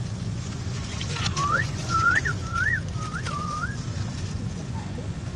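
An animal's whistled call: five quick notes, each rising and falling in pitch, starting about a second in, over a low steady outdoor background.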